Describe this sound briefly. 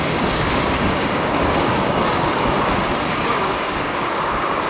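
Class 50 diesel locomotive's English Electric 16-cylinder engine running as it hauls a train of coaches away, slowly getting quieter.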